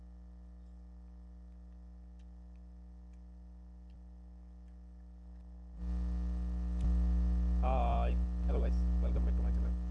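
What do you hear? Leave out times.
Steady electrical mains hum with overtones.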